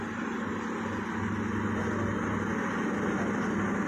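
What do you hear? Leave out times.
A passenger train rolling slowly into a station, heard from an open carriage window.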